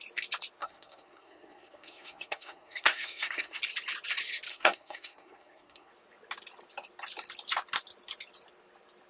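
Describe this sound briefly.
Aluminum foil tape being worked by hand: its foil crinkling and its paper backing rustling as strips are peeled off, laid and pressed onto cardboard. It comes as quiet, scattered crackles and a few sharp clicks.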